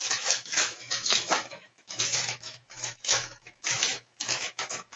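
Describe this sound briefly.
Foil wrapper of an Upper Deck Series 2 hockey card pack crinkling as it is torn open, and the cards rustling and sliding against each other as they are handled. It comes as a faint string of short, scratchy rustles.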